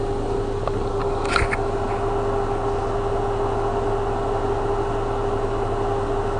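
Steady machine hum with a steady mid-pitched tone over a low hum and hiss, and a faint click and a short faint squeak in the first two seconds.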